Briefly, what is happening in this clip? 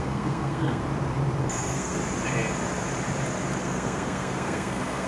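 Steady road and engine noise heard from inside a moving car's cabin, with a low steady hum underneath.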